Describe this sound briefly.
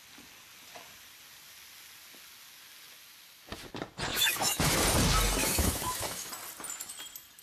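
Glass shattering and crashing.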